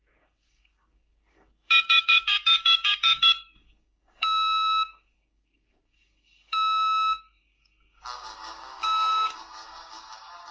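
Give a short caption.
A 33.6k dial-up modem dialing a phone number through its speaker: about a dozen quick touch-tone beeps.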